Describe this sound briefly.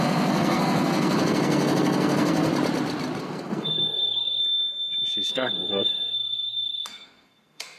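Volvo Penta MD2010 two-cylinder marine diesel running steadily.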